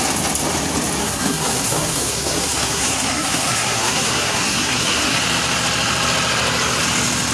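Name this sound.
tractor engine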